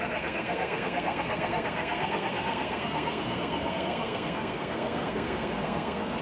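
HO scale heavyweight passenger cars rolling past on the model railroad track, a steady rolling rumble of small metal wheels on rail, heard close up.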